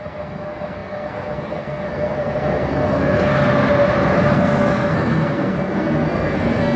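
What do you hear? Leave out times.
Locomotive-hauled Intercity train approaching and running through the station.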